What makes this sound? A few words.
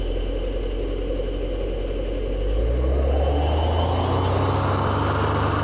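boom mower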